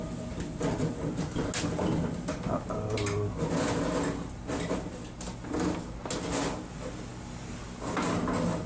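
Metal mesh terrarium screen lid and dome clamp lamp being handled on a glass tank: a run of irregular knocks and rattles, louder in a cluster near the end.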